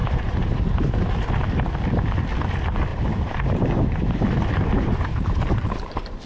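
Wind buffeting the action camera's microphone as a mountain bike is ridden down a trail, with a steady rumble and frequent knocks and rattles from the tyres and bike over rough ground.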